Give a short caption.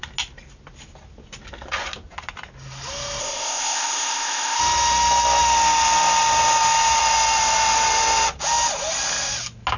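Metabo cordless drill running into plywood in three short bursts, each spinning up quickly.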